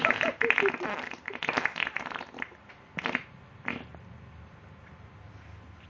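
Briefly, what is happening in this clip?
Mouth pressed against a bare leg blowing raspberries on the skin in mock eating.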